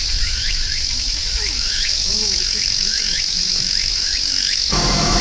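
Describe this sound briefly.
Insects drone steadily at a high pitch.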